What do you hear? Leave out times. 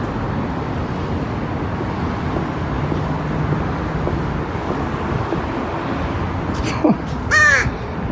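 Steady low city background.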